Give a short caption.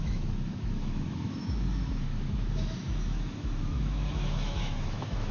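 Street traffic: cars and motor scooters passing.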